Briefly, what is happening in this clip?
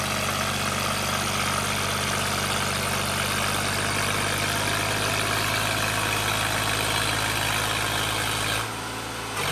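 Diesel tractor engine running steadily at low speed.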